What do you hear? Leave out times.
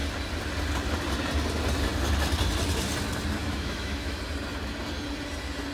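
Freight cars of a mixed freight train rolling past: a steady rumble with the clickety-clack of steel wheels over rail joints, and thin high squealing tones from the wheels.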